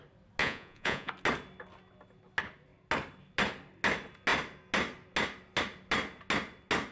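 Hammer blows on a wooden block held against the end of a Yamaha Mio M3 125's final-drive gearbox shaft, driving the shaft out of the aluminium gear case to get at a worn, loose 6204 bearing. A quick cluster of knocks comes first, then a short pause, then a steady run of blows about two a second, each with a brief metallic ring.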